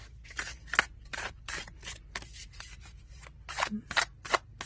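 Overhand shuffle of a tarot deck with thin, matte cardstock: small packets of cards slide off and drop from hand to hand in short, soft swishes, about two to three a second.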